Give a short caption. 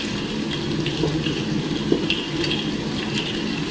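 Chicken frying in ghee with browned onions, a steady sizzle with scattered pops and crackles as the chicken's released juices cook off, while it is stirred in the pan with a wooden spatula.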